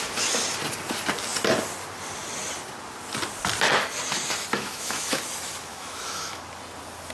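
Scattered light clicks and knocks of hands handling a dirt bike's parts, with the sharpest clicks about one and a half and three and a half seconds in.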